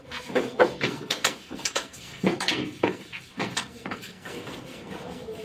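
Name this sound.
tile vibrator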